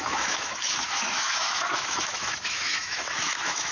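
Stiff cardboard sheet being slid around a sapling's stem and pressed down over dry leaves and grass: uneven scraping and rustling with a few crisp crackles.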